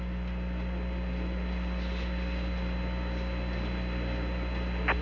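Steady hiss and hum of an open radio channel between transmissions, with several thin steady tones running under it. A brief click comes about five seconds in.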